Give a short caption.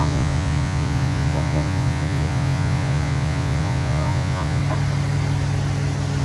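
A steady low machine hum with several fixed low tones.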